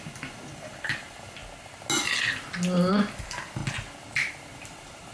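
Metal spoon stirring tofu cubes through thick tomato-paste marinade in a ceramic bowl: about five sharp clinks of the spoon against the bowl, with a short scrape about one and a half seconds in.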